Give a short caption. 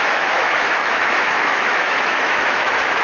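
A large audience applauding: many hands clapping together, starting at once and holding steady throughout.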